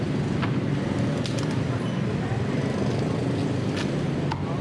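Steady street traffic rumble, with a few sharp, irregular chops of a cleaver cutting through roast pork into a wooden chopping block.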